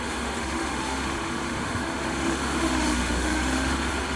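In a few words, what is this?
diesel engine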